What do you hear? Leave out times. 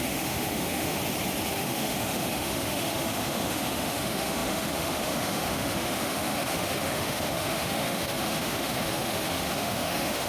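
Floodwater from an overflowing dam rushing over rocks and across a submerged causeway: a steady, unbroken roar of water.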